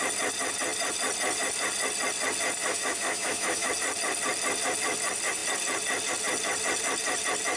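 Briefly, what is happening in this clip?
Chinese mini lathe turning a slitting saw in its chuck, sawing a slot into a bar clamped in the tool holder: a steady metal-cutting noise with many ringing tones and a fast, even chatter from the saw teeth.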